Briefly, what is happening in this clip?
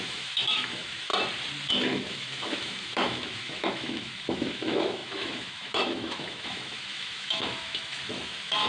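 Squid and chicken pieces with shallots and garlic sizzling as they are stir-fried in a wok, with a steady hiss throughout.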